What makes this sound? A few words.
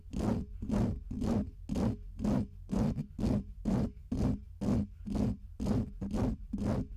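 mic scratching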